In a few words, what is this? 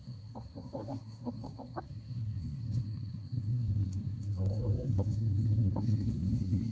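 chicken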